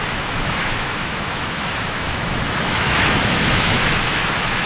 Estrada da Praia, Malpica, La Coruña, Espagne - Waves at Praia de Seaia
Waves at Praia De Seaia, Malpica, Galicia, Spain, Zoom H6
18 August 2019, 17:58